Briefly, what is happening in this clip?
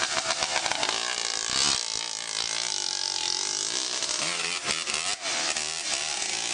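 Engines of 250cc racing quads revving as they pass along a dirt track. The pitch rises and falls again and again with throttle and gear changes.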